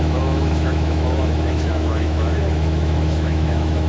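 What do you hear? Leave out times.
Light airplane's piston engine running at high power, a loud, steady drone heard inside the cabin.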